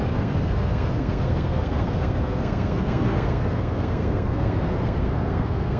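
Steady rush of wind on the microphone of a roof-mounted GoPro on a moving vehicle, with road and engine rumble underneath, in audio sped up four times.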